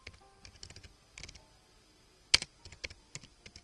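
Typing on a computer keyboard: scattered, irregular key clicks, with one much louder click about two and a half seconds in.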